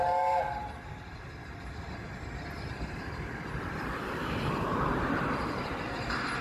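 A steam locomotive whistle blows once, briefly, as a chord of several notes, followed by the low rumble of the A1 Pacific steam locomotive Tornado approaching, growing slightly louder near the end.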